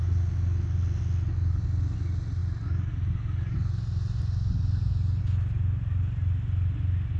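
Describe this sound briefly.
Wind buffeting the phone's microphone: a steady low rumble that flutters in strength.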